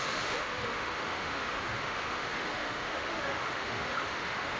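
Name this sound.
frying oil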